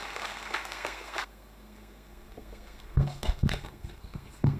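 Crowd applause tailing off and cutting out about one and a half seconds in, followed by a few loud, sharp knocks and thumps.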